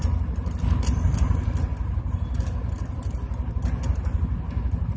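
Plastic koodai wire strands clicking and rustling as hands thread and pull the white running wire through the black weave, with scattered small clicks over a steady low hum.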